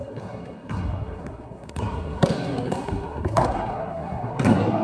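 Racquetball rally: the hollow rubber ball struck by racquets and smacking off the court walls, about half a dozen sharp hits with echo after each, the loudest near the end.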